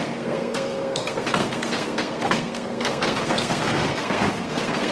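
A skid steer's grapple wrenching a storm-damaged, metal-clad shed door off the building: a continuous run of bangs, knocks and crashes of sheet metal and wood, over the steady sound of the machine's engine.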